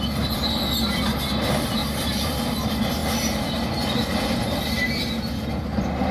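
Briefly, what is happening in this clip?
Shantui crawler bulldozer working, its diesel running steadily under the high metallic squeal and clank of its steel tracks.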